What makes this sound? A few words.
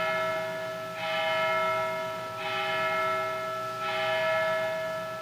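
church bell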